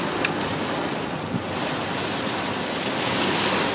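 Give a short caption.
Storm-surge surf washing in at the shore, with wind buffeting the microphone.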